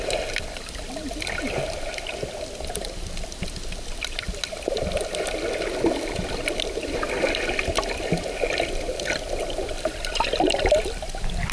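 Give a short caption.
Muffled underwater sound of moving seawater around a submerged camera while snorkeling: a low, swirling wash with scattered faint clicks.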